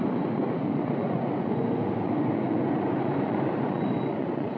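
Motorcycle riding slowly in dense street traffic: a steady running noise from the bike and the scooters and buses close around it.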